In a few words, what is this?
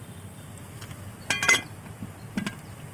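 pot lid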